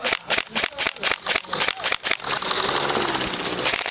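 Tokyo Marui M4 electric-blowback airsoft rifle firing: quick single shots at about five a second, then a full-auto burst of about a second and a half from about two and a half seconds in.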